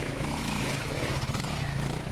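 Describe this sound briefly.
Enduro dirt bike engine running hard under load as the bike climbs a dirt trail and passes close by.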